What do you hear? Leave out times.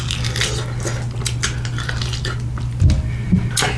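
Close-miked mouth sounds of biting into and sucking on lime and lemon wedges: scattered short wet clicks and smacks.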